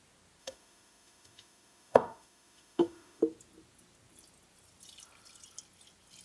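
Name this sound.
pouring fuel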